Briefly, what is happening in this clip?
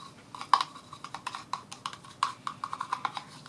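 Paintbrush swirling and tapping inside a small plastic pot, mixing watered-down white paint.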